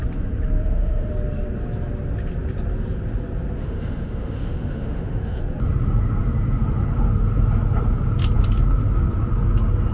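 Joetsu Shinkansen train running, heard inside the passenger cabin: a steady low rumble that grows louder about five and a half seconds in, where a faint steady hum joins it.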